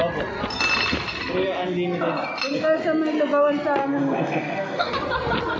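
Voices talking amid restaurant chatter, with a sharp clink of metal cutlery against tableware about a second in.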